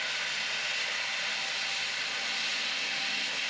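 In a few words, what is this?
cutting torch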